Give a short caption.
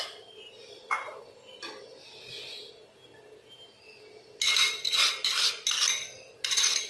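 A spoon clinking and scraping against small glass and ceramic bowls as ingredients are spooned out.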